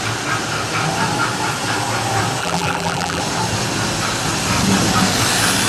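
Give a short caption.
Model railway trains running: a sound-fitted model steam locomotive's decoder chuffing with a steady beat and hiss, over the running noise of the models on the track.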